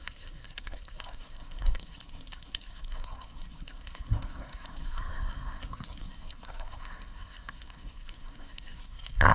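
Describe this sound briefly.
Water sounds heard through an action camera under water.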